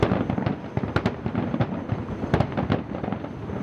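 Aerial fireworks bursting in a rapid, irregular run of bangs and crackles, the sharpest cracks coming in clusters about a second in and again about two and a half seconds in.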